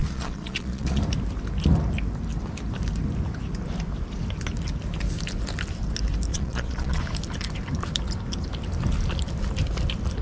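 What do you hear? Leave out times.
Cats eating soft wet cat food from a plate: many small chewing and smacking clicks.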